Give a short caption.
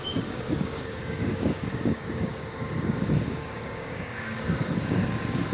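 Wheel loader's diesel engine running as the machine creeps forward.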